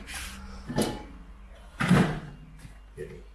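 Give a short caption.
Several sharp knocks and clicks of kitchen items being handled.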